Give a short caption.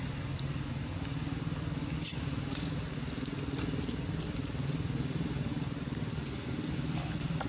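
A steady low motor hum.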